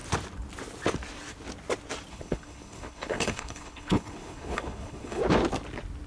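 Fishing tackle being unloaded from the back of a van and set down on a gravel track: scattered knocks and clunks of bags, boxes and cases, with two louder thumps about three and five seconds in.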